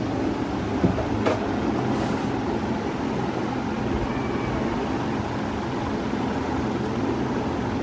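Steady background hum, with two light clicks about a second in and a brief hiss shortly after.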